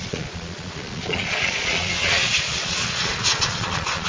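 A sheet of lining paper rustling as it is handled and offered up to the wall, a soft papery hiss with a few light crackles near the end.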